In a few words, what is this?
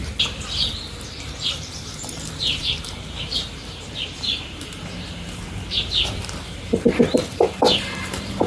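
chicken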